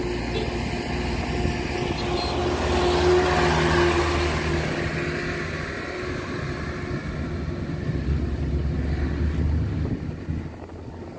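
Steady road and engine noise of a moving car, heard from inside the cabin, with a hum running through it; it swells about three and a half seconds in. Near the end it cuts off abruptly and gives way to wind buffeting the microphone.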